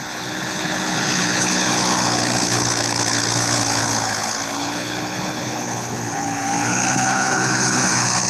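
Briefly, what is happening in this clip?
Polaris Sportsman ACE UTV engine revving up and down as it drives and spins through deep snow, its pitch rising and falling with the throttle.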